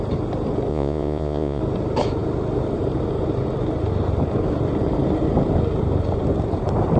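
Small flatbed truck's engine running steadily as it drives along under load, with a brief knock about two seconds in.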